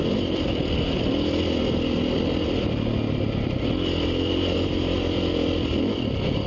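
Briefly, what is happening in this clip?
KTM 530 EXC trail bike's single-cylinder four-stroke engine running under way on a dirt trail, its revs rising and falling again and again as the throttle is worked.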